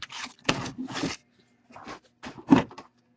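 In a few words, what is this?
card packaging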